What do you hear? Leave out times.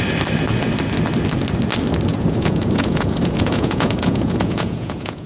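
Irregular crackling and snapping of a wood fire.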